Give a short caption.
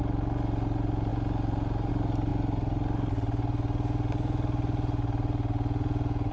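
Royal Enfield Himalayan's single-cylinder engine running steadily under way.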